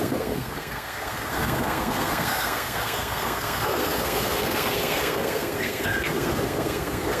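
Wind buffeting the microphone over the rush and splash of choppy sea against a moving boat's hull.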